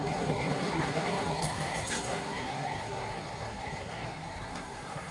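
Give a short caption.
Diesel locomotive engine idling, a steady low hum that slowly grows quieter.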